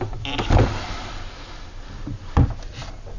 Sound effects > Objects / House appliances
Wooden Drawer 08
open, wooden, drawer